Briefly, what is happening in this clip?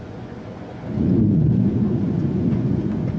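Distant thunder.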